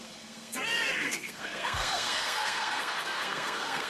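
Studio audience screaming and laughing, the crowd noise swelling about two seconds in just after a single low thud.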